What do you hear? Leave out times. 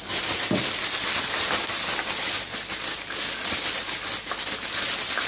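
Clear plastic packaging of a replacement washing-machine heater element being crinkled and pulled open by gloved hands.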